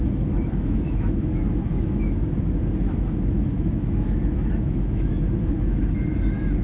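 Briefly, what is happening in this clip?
Steady, loud cabin rumble of an Airbus A320-214 on final approach, heard from a forward window seat beside the CFM56-powered wing: engine and airflow noise holding an even level throughout.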